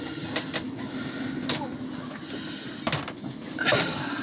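Knocks and clicks of someone climbing down a sailing yacht's companionway steps into the cabin, over a steady low hum. There is a handful of sharp knocks, the loudest near the end.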